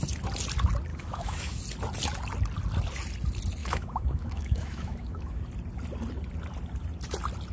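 Oars of an inflatable rubber boat dipping and pulling through the water in repeated, irregular strokes, with splashing and water trickling off the blades.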